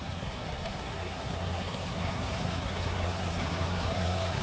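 Engines of slow-moving parade vehicles running at low revs, a steady low hum that grows gradually louder as they come closer.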